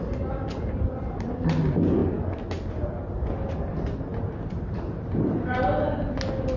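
Footsteps on a hard tiled hallway floor, roughly one thud a second, in a large echoing corridor, with people's voices in the hallway and a voice calling "hey" near the end.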